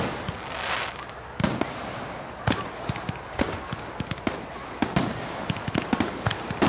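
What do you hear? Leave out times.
Fireworks display.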